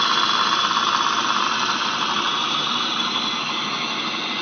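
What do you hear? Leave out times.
Märklin model electric locomotive running along the layout's track, a steady mechanical whir and rattle with a thin whine, fading slowly as it moves away.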